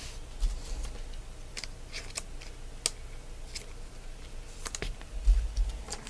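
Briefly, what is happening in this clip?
Scattered light clicks and taps from hands handling trading cards and card packs on a table, with a few soft low thumps.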